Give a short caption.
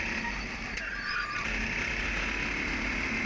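Racing kart engine running hard on track, its pitch rising and falling with throttle, heard from the driver's helmet with heavy rushing noise.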